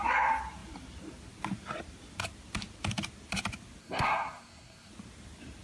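Laptop keyboard keys being pressed: about eight separate clicks, a word typed and sent. Two short, louder noises of unclear source, one right at the start and one about three and a half seconds in, stand out above the clicks.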